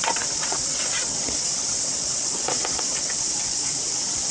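Steady high-pitched hiss of forest background, with a few faint light clicks as the thin spring-steel panels of a Triangle Trangia pot stand are clipped together.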